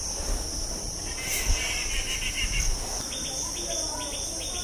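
Steady high-pitched drone of an insect chorus, with bursts of rapid chirping about one and a half seconds in and again from about three seconds on. Low rumble in the first three seconds.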